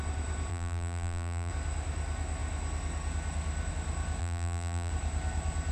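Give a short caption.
Diesel freight locomotive and its train approaching along the track.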